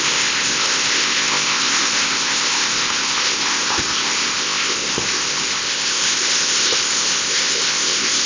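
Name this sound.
waterfall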